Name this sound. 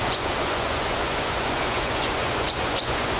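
songbird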